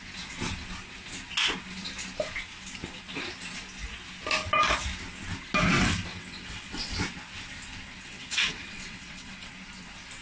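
Utensil and frying pan clinking and knocking as shredded chicken is served out onto a tortilla: a handful of sharp clinks, one with a brief metallic ring, the loudest about five and a half seconds in.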